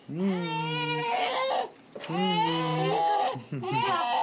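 A teething six-month-old baby crying and fussing: three long cries, each about a second, with short breaks between them.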